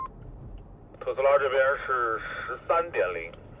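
A short two-tone beep from a handheld two-way radio, then a voice coming through its small speaker for about two seconds, thin and tinny with no bass.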